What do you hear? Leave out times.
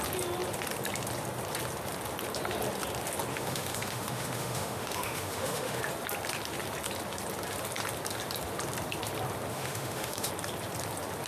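Rain falling on a puddle over concrete: a steady hiss of rain with many small ticks from single drops landing.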